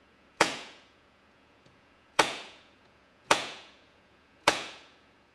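Duo-Fast electric stapler firing five times, at uneven gaps of one to two seconds, each shot a sharp snap. It is driving staples through the new convertible top fabric to fasten it down.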